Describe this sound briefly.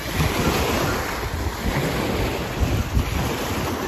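Small sea waves breaking and washing up a sandy shore.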